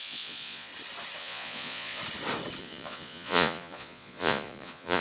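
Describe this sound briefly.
Soviet steam locomotive starting a train: a steady hiss of steam venting low by the cylinders.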